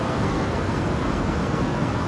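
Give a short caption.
Steady rushing of sea surf, with wind buffeting the microphone.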